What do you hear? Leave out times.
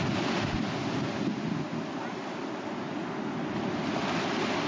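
Small waves breaking and washing up a sandy beach.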